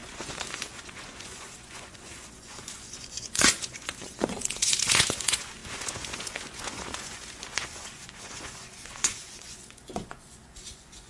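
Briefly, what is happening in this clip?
Blocks of dyed gym chalk crushed and crumbled by hand into loose powder: gritty crunching and crumbling in irregular bursts. Three sharp snaps come as blocks break.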